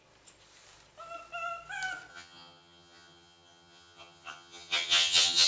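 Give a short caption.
Baby macaques calling with short, pitched whimpering coos.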